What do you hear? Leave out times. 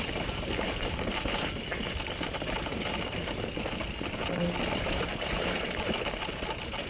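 Mountain bike rolling down a rocky, leaf-covered dirt trail: steady tyre and rolling noise with a few sharp knocks and rattles from the bike over rocks.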